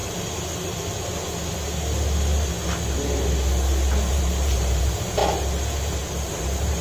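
A low, steady mechanical rumble that grows louder about two seconds in, with two short faint sounds near the middle and near the end.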